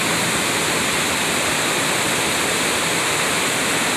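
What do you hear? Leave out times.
Mountain stream rushing over rocks, a steady full rush of water.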